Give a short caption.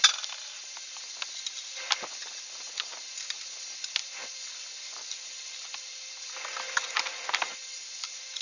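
Scattered clinks, rattles and knocks of sheet-metal parts and hardware being handled as a metal parking-lot light housing is taken apart, over a steady hiss.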